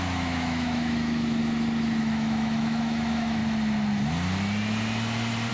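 GM 3.8-litre V6 car engine held at high revs by a piece of wood wedged on the throttle, running steadily with a slight sag in pitch. A little past four seconds in the revs briefly dip and climb back up.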